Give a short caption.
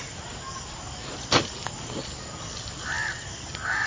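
A hand hoe strikes wet soil with a few sharp knocks spread through, as earth is scraped up into a field bund.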